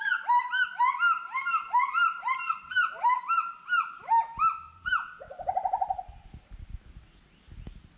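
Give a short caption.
Gibbons singing together.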